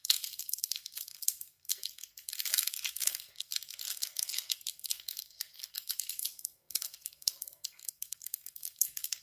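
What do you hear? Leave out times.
Plastic candy wrapper being torn open and crinkled by hand, in quick irregular bursts of crackling with a few short pauses.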